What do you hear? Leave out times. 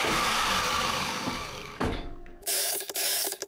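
Electric chain mortiser running and cutting into a timber beam, its motor whine wavering.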